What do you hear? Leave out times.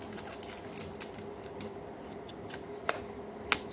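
Light clicks and faint rustles of a small plastic slime tub, its lid and thin plastic film being handled.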